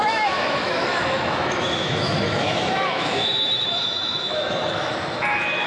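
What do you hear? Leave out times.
Basketball game sounds in a large hardwood-floored gym: many overlapping voices of players and spectators, with a basketball being dribbled on the court.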